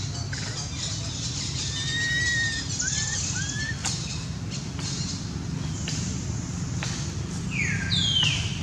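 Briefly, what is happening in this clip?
Birds chirping.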